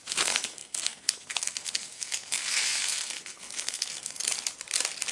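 Plastic packaging and sticker sheets crinkling and rustling as they are handled by hand, with many short crackles and one longer rustle about two and a half seconds in.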